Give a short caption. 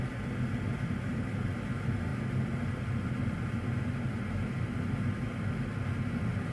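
Steady low hum with a hiss above it, a constant machine-like background noise with no distinct events.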